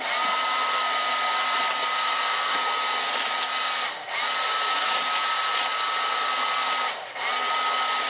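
Hairdryer with its heating element removed, running to blow up a plastic trash-bag sky dancer: a steady rush of air and motor with a high, even whine. It drops out briefly twice and cuts off at the end.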